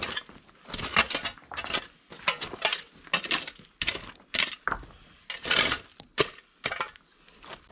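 Shovel scraping and digging into stony dirt, with gravel clinking against the blade, about two strokes a second, thinning out near the end.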